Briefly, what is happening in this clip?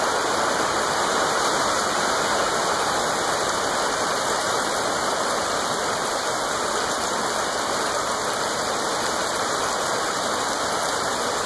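Steady rain falling on grass and trees: an even, unbroken hiss.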